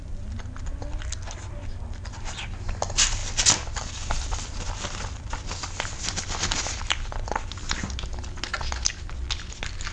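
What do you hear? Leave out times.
Close-miked eating of soft pastel-coloured rolls: biting and chewing, with many small wet clicks and smacks scattered throughout, over a steady low hum.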